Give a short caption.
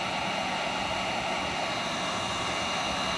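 Electric heat gun running steadily: its fan blowing with a faint motor whine, shrinking heat-shrink tubing over a soldered wire splice.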